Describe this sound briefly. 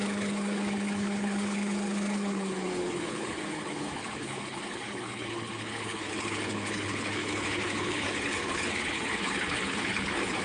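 Terra Vac Colt paddock vacuum's 13 hp petrol engine running steadily, with the rush of air through the suction hose as it picks up straw and muck.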